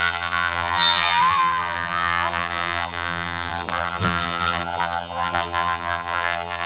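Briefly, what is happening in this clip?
Indoor volleyball game in a gym with an echoing hall sound: players and spectators calling and shouting throughout, with sharp thuds of the ball being hit.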